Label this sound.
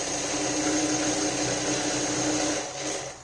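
sewing machine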